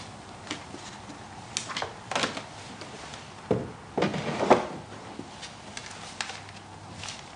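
Indoor handling sounds: drawers and cupboard doors being opened and shut in a search, with scattered light clicks and a few louder knocks and thuds between about one and a half and four and a half seconds in.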